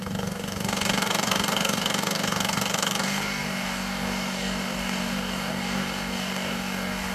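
Small two-stroke petrol generator running hard under near-full load from a 600-watt oil-filled heater. A little over three seconds in, its sound changes and settles into a slightly quieter, steadier drone.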